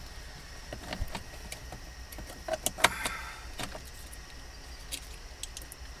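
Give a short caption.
Scattered sharp plastic clicks and light rattling of wiring connectors being handled and plugged into the back of a 2006 Ford F-550's gauge cluster, with a few louder single clicks among them, over a low steady hum.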